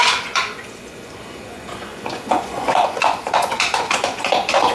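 A spoon stirring water in a plastic measuring cup, clicking and scraping against the sides in quick strokes to dissolve yeast and salt. The stirring pauses for about a second and a half, then resumes at about three to four clicks a second.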